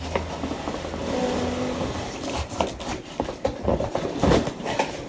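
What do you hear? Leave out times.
Handling noises from a boxed toy being carried in and set on a table: scattered rustles and light taps.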